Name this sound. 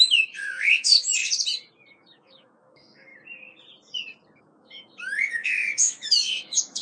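songbird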